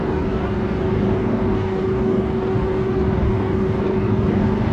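Steady mechanical hum from a cruise ship's machinery, two held tones over an even rushing noise.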